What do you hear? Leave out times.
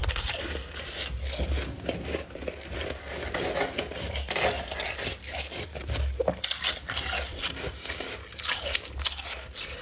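Metal spoon scraping and scooping thick frost build-up from the walls of a freezer: repeated scrapes at an uneven pace, with a steady low hum underneath.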